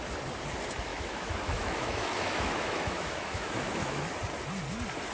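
Small waves washing onto a sandy shore: a steady surf noise that swells in the middle.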